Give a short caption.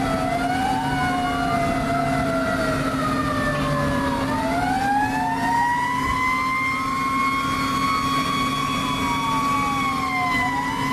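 Fire ladder truck's sirens sounding while it drives on a call, heard from inside the cab.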